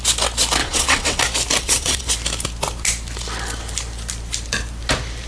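Scissors cutting open a taped paper mailer: a run of small, irregular snips and clicks, the sharpest a little past halfway.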